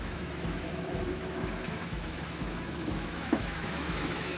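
Bachmann HO scale model diesel locomotive running on the layout track, a steady whir of its motor and wheels as it pulls a train of freight cars, with one sharp click nearly three and a half seconds in.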